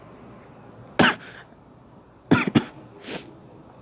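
A man coughing: one sharp cough about a second in, then two coughs close together a little past halfway.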